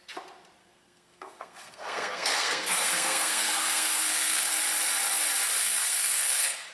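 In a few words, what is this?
power ratchet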